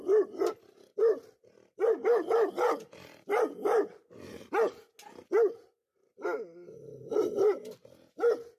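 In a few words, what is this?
dog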